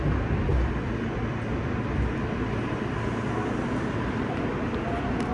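Steady running noise of a New York City subway L train car in motion, heard from inside the car: a constant rumble of wheels on rails, with two heavy low thumps in the first second.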